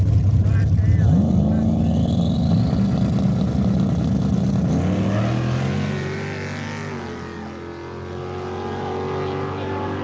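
Race car engine revving hard, its pitch climbing about a second in and again about four and a half seconds in, then holding steady.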